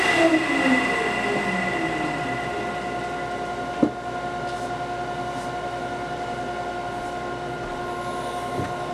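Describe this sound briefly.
Table saw running free after a cut.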